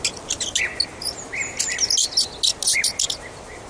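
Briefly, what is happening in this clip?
Mouse squeaking.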